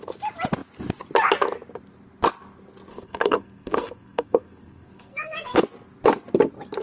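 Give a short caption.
A screwdriver being stabbed again and again into a removed LG G4 lithium-ion phone battery lying on a plywood board: sharp knocks of the steel tip on the cell and the wood, about a dozen at uneven intervals. The jabs are meant to pierce the cell and short it.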